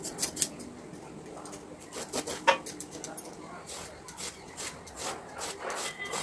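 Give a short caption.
Bottle gourd being cut on a boti: quick, repeated faint scraping strokes as the blade slices through rind and flesh.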